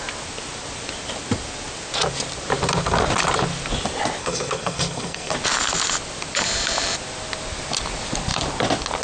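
Camera handling noise: irregular clicks, knocks and rustling scrapes as the camera is moved about, starting about two seconds in and loudest a second or so later, over a faint steady hiss.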